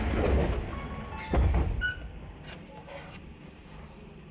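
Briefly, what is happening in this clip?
Tobu 10030 series electric train running, heard from inside the car: a low rumble of wheels on rail.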